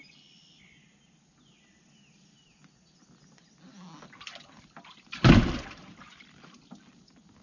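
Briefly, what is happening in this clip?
Water splashing and trickling as bass are handled in and out of a bass boat's livewell, with a few sharp knocks and thumps.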